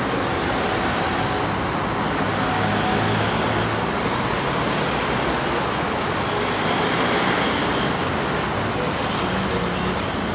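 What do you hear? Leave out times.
Steady road traffic of cars moving through an intersection.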